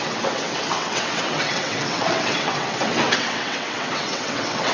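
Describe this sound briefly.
ST036B automatic case-making machine running in production: a steady mechanical clatter with many sharp clacks from its moving parts.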